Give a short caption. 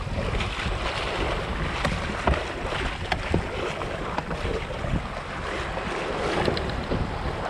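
Shallow surf washing and water sloshing around a small skiff being pushed out through the waves, with wind buffeting the microphone and many short splashes and knocks throughout.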